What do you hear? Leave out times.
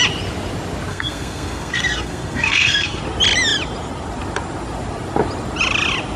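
A flock of parakeets calling: short, high-pitched calls in clusters of a few, with quieter gaps between.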